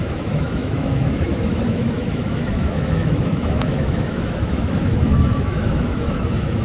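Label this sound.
ambient noise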